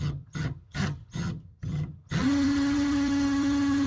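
Cordless drill, its trigger pulsed in about six quick short bursts, then run steadily at speed for about two seconds.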